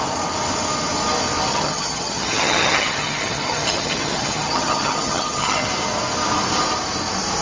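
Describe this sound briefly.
Continuous machine noise from an RSA RASACUT tube sawing, deburring and cleaning line running, with steady tones over a dense clatter.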